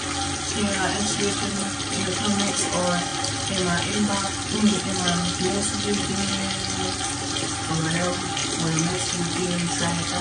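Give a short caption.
Bathroom sink tap running steadily.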